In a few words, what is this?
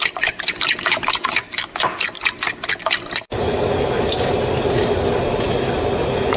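fork whisking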